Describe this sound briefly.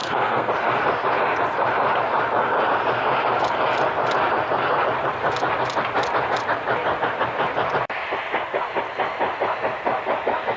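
East Broad Top #16, a narrow-gauge steam locomotive, working a passenger train with a fast, even rhythmic beat.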